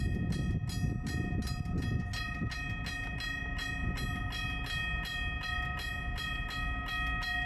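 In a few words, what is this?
crossing bell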